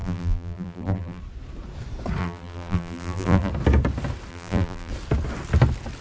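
Irregular knocks and rustling of kayak gear being handled, over a low rumble of wind buffeting the microphone.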